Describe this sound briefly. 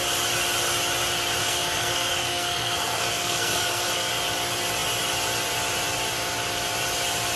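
Chemical foam spraying from a trigger gun and wand: a steady hiss over a steady machine hum.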